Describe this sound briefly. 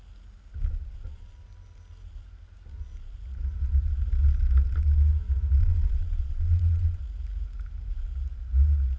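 Pickup plow truck running as it works the lot, heard as a steady low rumble mixed with wind on the microphone.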